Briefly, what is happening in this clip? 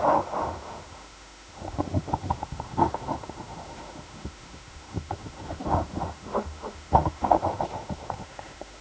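A man weeping close to a microphone: irregular sobs and caught breaths.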